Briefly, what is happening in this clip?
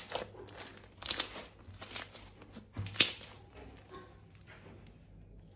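Slime and its plastic wrappings being handled by hand.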